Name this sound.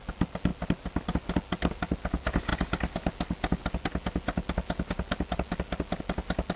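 computer mouse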